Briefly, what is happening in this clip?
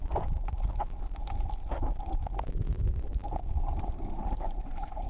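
Underwater sound picked up by a submerged camera.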